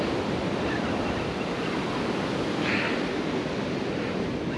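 Ocean surf breaking and washing up the beach in a steady rush.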